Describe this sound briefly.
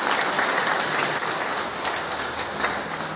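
Audience applauding with many hands clapping.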